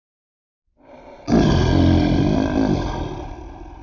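A lion's roar: after about a second of silence, a short rising growl breaks into one loud roar about one and a half seconds in, which fades away near the end.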